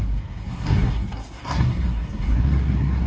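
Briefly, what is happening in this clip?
Carbureted engine of an old Toyota pickup that has sat for years, running again.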